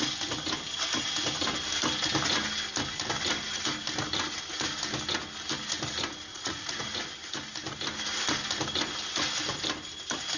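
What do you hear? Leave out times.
Tridan RSL automated production machine running: a continuous, rapid clatter and clinking of metal parts and tooling, over a steady high whine and a lower mechanical hum.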